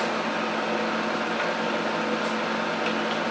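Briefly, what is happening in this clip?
Steady mechanical hum with hiss, even throughout, with a couple of faint ticks.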